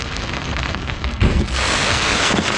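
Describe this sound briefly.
Fireworks going off: repeated sharp bangs with stretches of dense crackling between them.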